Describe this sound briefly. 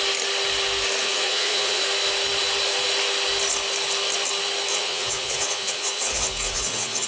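Anex electric hand mixer starting up and running steadily, its twin beaters whisking eggs in a glass bowl.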